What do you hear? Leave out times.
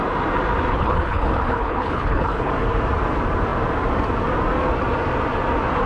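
Riding noise of an e-bike on the move: wind buffeting the microphone and tyres rumbling over a bumpy surface. Under it runs a steady whine that rises and falls gently a few times.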